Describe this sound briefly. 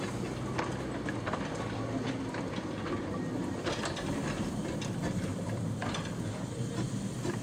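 Small narrow-gauge steam locomotive hauling passenger carriages slowly past.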